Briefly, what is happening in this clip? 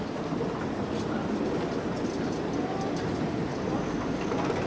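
PCC-type tram rolling past close by, a steady rumble from its steel wheels on the rails, with short clicks at irregular intervals.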